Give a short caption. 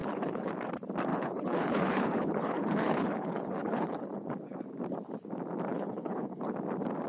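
Wind gusting on the microphone: a loud rushing noise that swells and dips irregularly.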